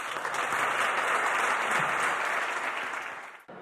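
Audience applauding, breaking off suddenly about three and a half seconds in.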